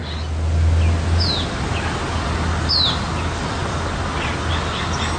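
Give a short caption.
California quail chicks peeping.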